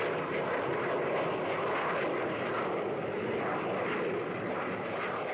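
Jet aircraft in flight: a steady rushing engine noise that eases slightly near the end.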